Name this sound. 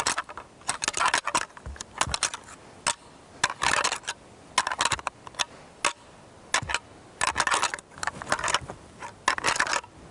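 rattling antlers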